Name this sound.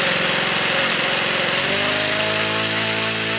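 model glow engine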